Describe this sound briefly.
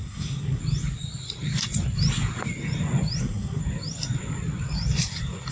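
Outdoor forest ambience under a steady low rumble.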